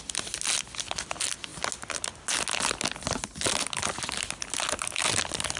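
Foil wrapper of a trading-card hanger pack crinkling and tearing as it is opened by hand: a dense, irregular run of sharp crackles and rips.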